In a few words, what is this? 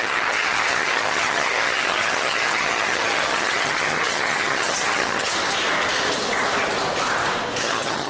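applause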